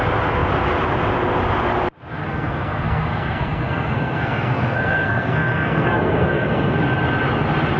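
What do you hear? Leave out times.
Airliner engines passing.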